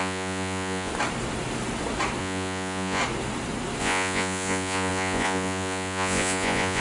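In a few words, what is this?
clock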